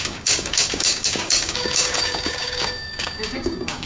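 Quick footsteps of hard-soled shoes on a hard floor, about three steps a second, fading out after about two seconds. Partway through, a telephone rings once for about a second and a half.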